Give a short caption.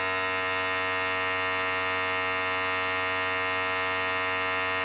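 Electric hair clippers running with a steady, unbroken buzz.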